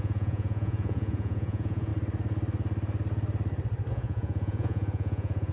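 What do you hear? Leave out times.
Small motorcycle engine running steadily under way, a fast even chugging hum.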